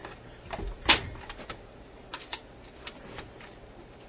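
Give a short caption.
Sheet-metal clicks, taps and clunks as a record player's turntable deck plate and perforated metal panel are handled and fitted back into its case.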